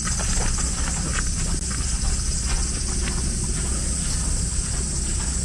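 Footsteps on a hard path, a few irregular steps a second, over a steady high hiss.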